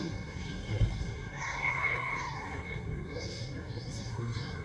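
Birds calling outdoors: a small bird repeats short high chirps at a steady pace, and a longer, lower call sounds about two seconds in. A soft low thump comes about a second in.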